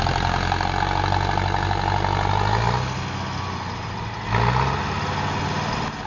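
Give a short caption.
Mahindra Arjun Novo 605 DI-MS tractor's diesel engine running under load, its revs repeatedly rising and falling as it strains to pull a loaded trolley out of deep mud.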